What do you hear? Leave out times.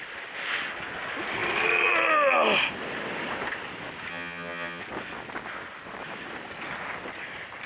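Sea surf washing against a rocky shore, with wind on the microphone and scattered small knocks.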